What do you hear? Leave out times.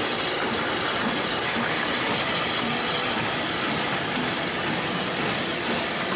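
Steam locomotive No. 847, a Southern Railway S15 4-6-0, pulling away.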